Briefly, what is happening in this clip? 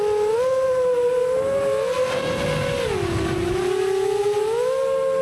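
Six-inch FPV quadcopter's iFlight Xing brushless motors whining, the pitch dipping and rising as the throttle changes.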